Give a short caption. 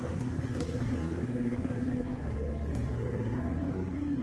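A four-wheel drive's engine running hard under load on a rutted hill track.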